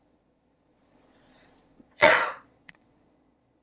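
A single short cough about two seconds in, followed by a mouse click.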